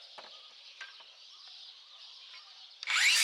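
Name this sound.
circular saw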